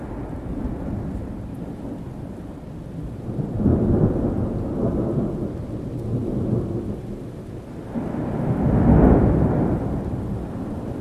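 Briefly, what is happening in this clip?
Thunderstorm: rolling thunder over steady rain.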